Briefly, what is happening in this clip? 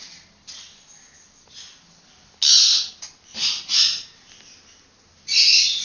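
Sun conures giving short, harsh squawks again and again at irregular intervals. Two sharp knocks cut through.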